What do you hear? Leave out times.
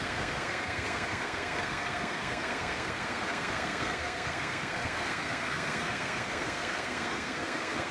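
Conveyor car wash tunnel running: water spraying and cloth brushes spinning against a pickup make a loud, steady rush, with a thin steady whine from the equipment running through it.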